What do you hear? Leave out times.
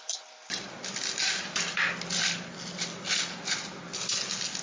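Chef's knife slicing a bell pepper on a cutting board: a run of crisp, uneven chops.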